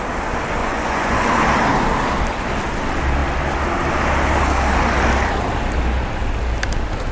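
Cars passing on a rain-wet street, their tyres hissing as they swell up and fade away over a few seconds, with low wind rumble on the microphone.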